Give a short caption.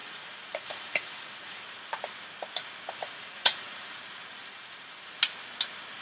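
Spoon knocking and scraping in a frying pan as ground beef (kefta) filling is stirred.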